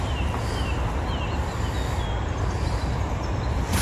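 Outdoor riverside ambience: a steady rush of river water with wind rumbling on the microphone, and a small bird giving several short, falling chirps in the first second or so. A brief burst of noise near the end.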